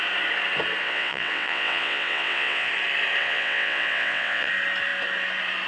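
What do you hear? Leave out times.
PureClean robot vacuum running across carpet: a steady whirring hiss from its fan and brushes with a steady hum under it, and a few light clicks along the way.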